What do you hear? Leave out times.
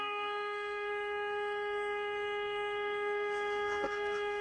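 A car horn held down in one long, steady, single-pitched blast.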